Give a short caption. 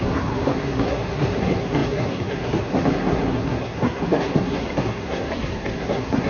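Passenger train passing close by.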